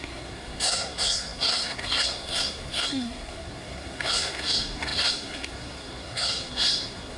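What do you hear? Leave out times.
Fruit bat on the ground giving repeated short, nasal distress calls under attack from a grey-headed bushshrike.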